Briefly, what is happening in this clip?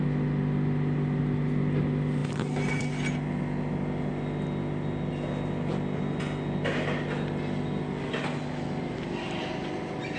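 Heavy truck's diesel engine idling steadily, heard up close at the open engine bay, with a few brief knocks.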